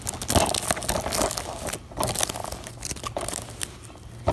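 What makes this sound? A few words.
plastic packaging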